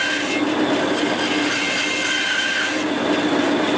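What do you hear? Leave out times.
Bandsaw running steadily while a small turned wooden ball is fed into the blade again and again, cutting a grid of shallow kerfs.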